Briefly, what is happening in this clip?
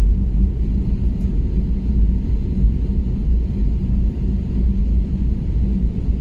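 Steady low rumble inside the cabin of an Airbus A320neo taxiing, its engines at low taxi power, with a steady low hum under it.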